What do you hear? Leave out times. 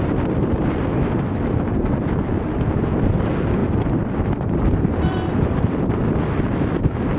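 Wind blowing across a GoPro camera's microphone: a steady, loud rush, heaviest low down.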